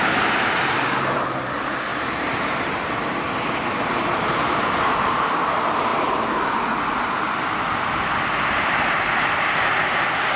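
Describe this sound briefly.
Heavy-haulage convoy on a street: a truck and a multi-axle vessel-bridge trailer rolling along, steady engine and tyre noise mixed with passing traffic.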